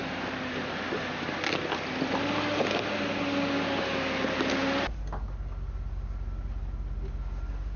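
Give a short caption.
Land Rover Discovery 2's engine working at low speed over rough rock, its pitch rising and falling with the throttle, with many sharp knocks and clicks.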